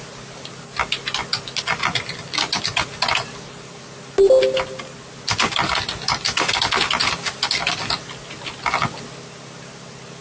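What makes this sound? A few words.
keyboard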